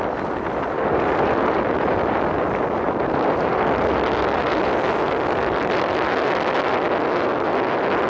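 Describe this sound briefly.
Loud steady rushing of wind over the microphone and the noise of a moving boat on the open sea.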